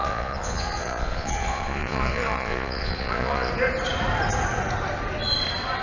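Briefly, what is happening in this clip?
Basketball bouncing on a hardwood court, with voices of players and spectators calling and chatting throughout.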